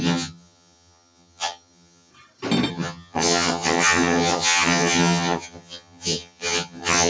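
Steel pot and dishes knocking and clattering in a kitchen sink: a few separate knocks, then a couple of seconds of dense clatter in the middle, and more knocks near the end.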